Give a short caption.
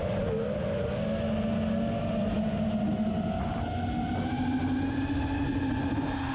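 The four iFlight 1750KV brushless motors and 5-inch propellers of an ImpulseRC Apex FPV quadcopter in flight, heard from onboard: a loud, steady buzzing whine whose pitch rises and falls slowly with the throttle, over a low rumble.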